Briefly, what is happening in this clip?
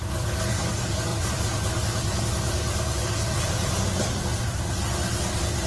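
Stadium Super Truck's V8 engine running just after starting, idling with light throttle as the truck creeps out of a shipping container. The level swells a little a few times as the throttle is opened.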